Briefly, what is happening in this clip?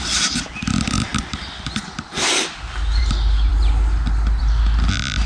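Footsteps on a concrete floor as someone walks along a row of parked tractors, with scattered light knocks and rustle from a handheld camera.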